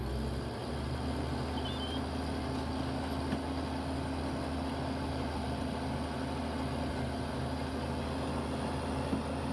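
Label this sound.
diesel engine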